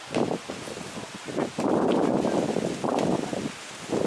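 Football kicked on a grass pitch: a few sharp knocks, with a louder rush of noise through the middle.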